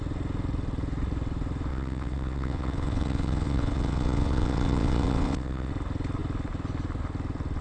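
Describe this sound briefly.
RPS Hawk-X 250 dual-sport motorcycle's single-cylinder engine running under way, heard from the rider's seat with wind noise.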